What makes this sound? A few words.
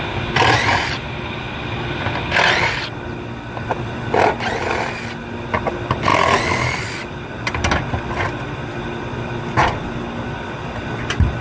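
sheet metal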